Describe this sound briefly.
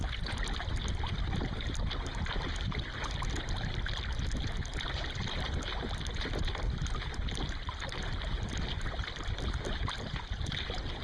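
Wind rumbling on the microphone over the splash and slosh of water as a sea kayak is paddled with a wooden Greenland paddle.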